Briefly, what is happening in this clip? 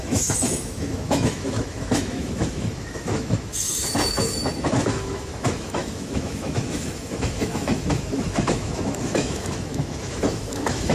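Passenger train's coaches rolling along the track, heard close to the wheels from the coach doorway: a steady run with irregular clacks as the wheels cross rail joints and points.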